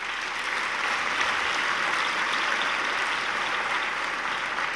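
Audience applauding, building over the first second and slowly dying away toward the end.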